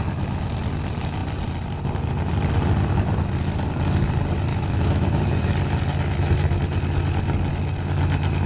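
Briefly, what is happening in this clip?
Supercharged Pro Modified drag-racing engines idling steadily at low rpm with a loud, low rumble.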